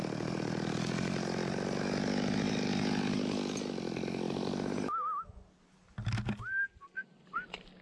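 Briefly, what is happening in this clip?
Top-handle chainsaw running in a tree, revved up and let fall back again and again while cutting limbs.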